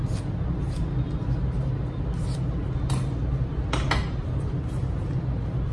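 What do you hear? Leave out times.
Small pieces of paper being handled, pressed and folded on a tabletop: a few brief, light rustles and taps.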